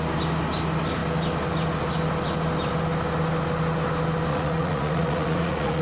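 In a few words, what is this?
diesel train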